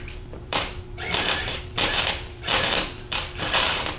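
Electric arc welding on a mini bike's steel frame: the arc crackles and sputters in short bursts of about half a second, starting about three-quarters of a second in and stopping and restarting several times.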